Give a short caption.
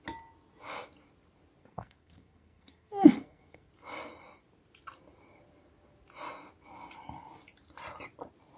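Someone eating chicken noodle soup from a metal spoon: quiet slurping, chewing and breathing, with a few short clicks of the spoon against the bowl.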